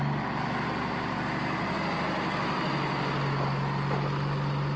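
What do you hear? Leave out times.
A truck engine sound runs steadily throughout.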